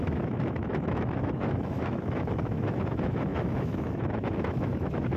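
Strong wind gusting across the microphone on the open deck of a passenger ferry, over the steady noise of the boat under way on a rough, whitecapped sea.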